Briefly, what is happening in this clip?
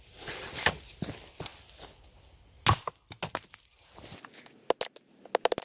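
Small axe splitting wood on a chopping block.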